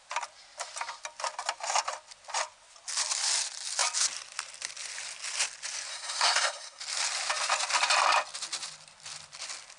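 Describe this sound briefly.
Handling noise: sharp clicks and clinks of small hard objects.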